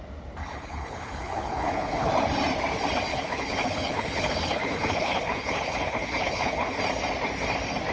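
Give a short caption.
London Overground Class 378 electric trains running on the far tracks, a steady rumble with a thin high squeal.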